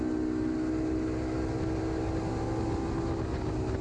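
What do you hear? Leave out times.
A bass boat's outboard motor running at speed, a steady drone whose pitch climbs slowly, with wind rushing past.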